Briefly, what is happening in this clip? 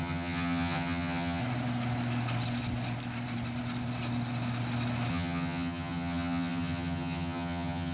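Heavy diesel farm machinery running steadily: a self-propelled forage harvester working through maize, its engine holding a constant low hum under load.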